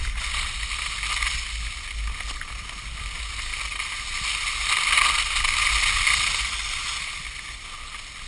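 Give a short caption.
Skis sliding over snow, a steady hiss that swells and fades, with wind buffeting the pole-mounted GoPro's microphone in a few low rumbles.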